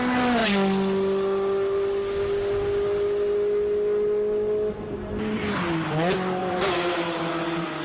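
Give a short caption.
Ferrari 360 Challenge Stradale 3.6-litre V8 engines accelerating hard past on the road, the pitch holding or climbing in each gear and dropping sharply at each upshift, over and over. Sharp cracks come at several of the shifts.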